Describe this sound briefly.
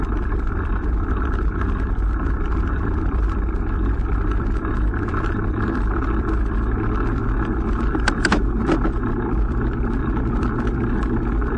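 Steady, loud rumble of wind and tyre noise from a bicycle in motion, with a few faint clicks scattered through it.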